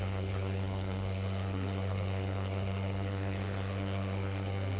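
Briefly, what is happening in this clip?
Paramotor engine and propeller running steadily in flight, a constant low drone with overtones at unchanging pitch, mixed with the rush of wind over the microphone.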